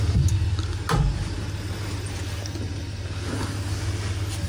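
Hands working on an underfloor heating manifold's fittings: a soft knock, then a sharp knock about half a second in, over a steady low hum.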